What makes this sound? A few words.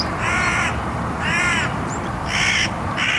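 crow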